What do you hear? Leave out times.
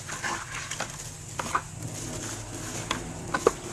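Light clicks and taps as graham crackers are laid into a clear plastic food container by a hand in a plastic glove.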